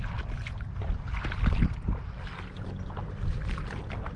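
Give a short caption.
Water splashing with irregular knocks and clatters over a low steady rumble.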